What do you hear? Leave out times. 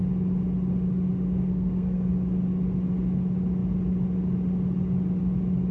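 Boeing 717-200's rear-mounted Rolls-Royce BR715 turbofan heard from inside the cabin right beside the engine in flight: a steady, loud drone with a strong low hum over a rush of air, unchanging throughout.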